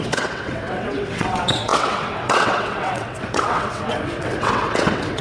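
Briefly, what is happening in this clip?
Pickleball rally on a hard indoor court: paddles hitting the plastic ball in sharp pops at irregular intervals, with ball bounces, in a large hall. Voices and hits from neighbouring courts run underneath.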